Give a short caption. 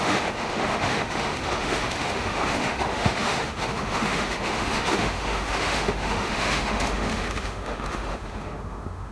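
A large soap-soaked loofah squeezed by hands in thick foam.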